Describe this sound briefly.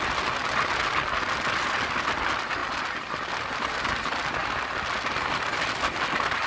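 Indian express train running at speed, heard from onboard: a loud, steady rushing noise of wheels on rail and wind.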